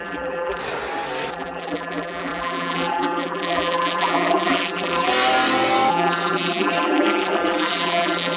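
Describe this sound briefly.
In-cockpit sound of a Ferrari 365 GTB/4 Daytona's V12 at racing speed.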